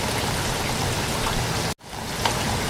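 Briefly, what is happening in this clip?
A steady rain-like hiss with no speech.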